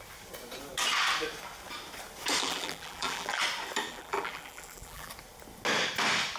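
Roofing slates clinking and scraping against each other as they are handled, with several hard, sharp knocks; the loudest come about a second in and near the end.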